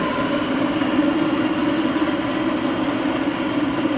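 Standard Modern 1333 gear-head lathe running at a steady low spindle speed: a constant hum and whine from its 3 hp three-phase motor and headstock gearing.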